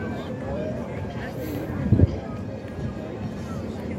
Soundscapes > Urban
Recorded in late-August 2023 while waiting outside of Clancy's By The Sea on the boardwalk of Ocean City, New Jersey.